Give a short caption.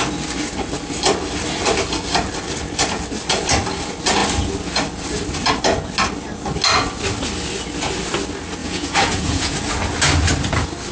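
Kitchen cleaning sounds: irregular light clicks and knocks of items on the stove and counter being handled and wiped.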